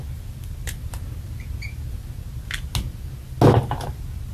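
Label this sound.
handling noise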